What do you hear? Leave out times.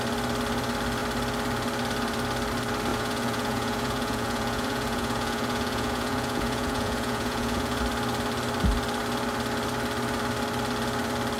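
Super 8 film projector running: a steady motor hum and whir from the mechanism.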